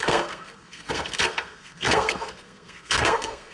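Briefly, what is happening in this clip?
Wrench clanking against the drain bolt of an ATV's shaft-drive final-drive case as the bolt is worked loose: about six short metallic clatters, spaced unevenly.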